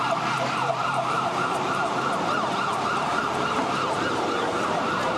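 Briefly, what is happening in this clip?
Ambulance siren sounding a fast yelp.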